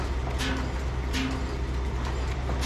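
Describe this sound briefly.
Large horizontal single-cylinder stationary engine with a heavy spoked flywheel running slowly.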